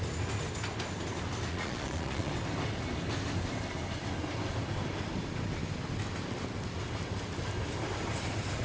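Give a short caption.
Mixed freight train's cars rolling past: a steady, continuous running noise of steel wheels on rail, heaviest in the low end.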